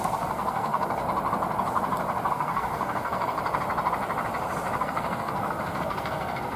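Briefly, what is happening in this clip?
Miniature railway train running steadily along the track, a continuous rumble of its wheels on the rails.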